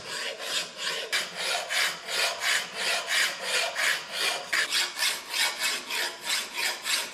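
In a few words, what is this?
hand file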